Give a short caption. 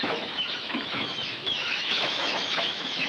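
Many farmed mink in wire cages screeching and squealing at once, a dense, unbroken stream of short, high-pitched cries from disturbed animals.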